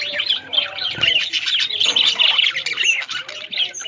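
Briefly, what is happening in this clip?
A flock of budgerigars chattering continuously at close range.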